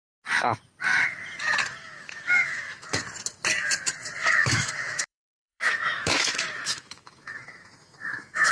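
Crows cawing repeatedly, with a few sharp knocks from a football being kicked and headed.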